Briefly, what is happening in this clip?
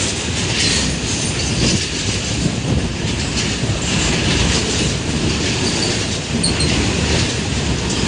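Freight train of flat wagons passing close by: a steady rumble and clatter of steel wheels on the rails, with some wheel squeal.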